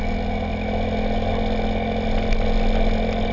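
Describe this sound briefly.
Motorcycle engine running at a steady cruise, with road noise.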